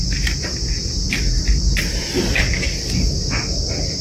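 A steady high-pitched insect drone, with a few faint clicks of dry kindling being handled in a clay chulha stove.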